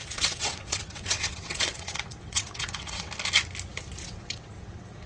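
Plastic packaging of curry roux cubes crinkling and crackling in quick irregular bursts as it is handled and opened, over a low steady hum; the sound cuts off suddenly near the end.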